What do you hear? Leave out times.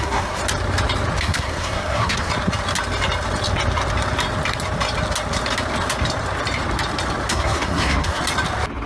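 Tractor engine running steadily as it pulls the hoe through stony soil.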